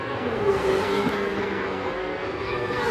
Scratchers Ln, West Kingsdown, Longfield, UK - BSB ... 600 FP2
British Superbikes ... 600 FP 2 ... one point stereo mic to minidisk ...